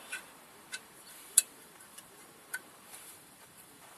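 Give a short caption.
Irregular sharp metallic clicks and taps, spread unevenly with short pauses between them, from a hex key working the bolts of a clutch pressure plate as they are screwed down and tightened against the flywheel.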